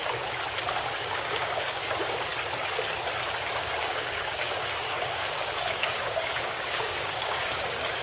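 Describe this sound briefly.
Steady, unbroken sound of flowing stream water, the cover track of a subliminal audio program.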